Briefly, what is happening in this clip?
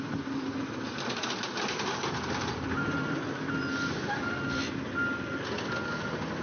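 Natural-gas-powered automated side-loader garbage truck running, with several short hisses from its brakes and lifting arm.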